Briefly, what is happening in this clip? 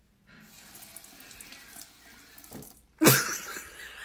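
Thin stream of water trickling from a bathroom faucet into the sink basin, faint and steady.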